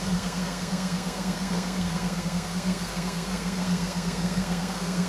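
Metro train standing at a station platform: a steady low hum from its onboard equipment over an even hiss.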